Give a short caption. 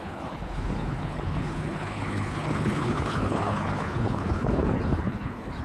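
Street traffic with cars driving past.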